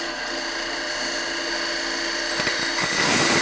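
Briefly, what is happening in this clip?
Wood lathe running, with a hand-held turning tool cutting into a spinning wooden rolling-pin blank as sizing cuts are taken down to marked diameters.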